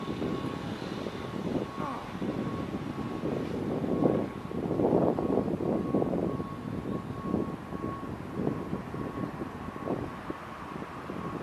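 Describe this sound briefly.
City street traffic passing on a multi-lane road, an uneven background that swells and fades.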